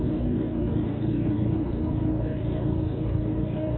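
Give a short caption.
Snowmobile engine running under way.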